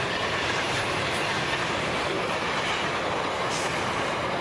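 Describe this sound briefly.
Loaded container wagons of a long freight train rolling past close by: a steady rumble of steel wheels on rail.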